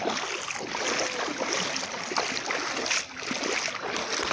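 Floodwater sloshing and splashing around wading legs, over a steady rushing hiss.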